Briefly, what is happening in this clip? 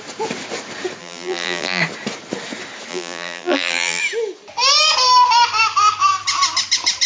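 Laughter in short bursts, including a baby's laughter.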